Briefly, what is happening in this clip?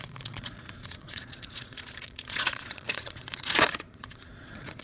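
A baseball card pack wrapper being torn open and crinkled.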